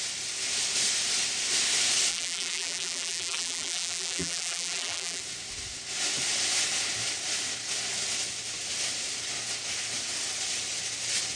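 Thin foil emergency blankets crinkling and rustling as they are handled and lifted, a continuous crackly hiss, with a few soft knocks.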